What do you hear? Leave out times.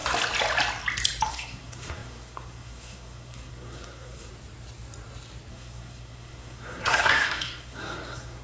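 Double-edge adjustable safety razor scraping through lather and remnant stubble on a light against-the-grain cleanup pass.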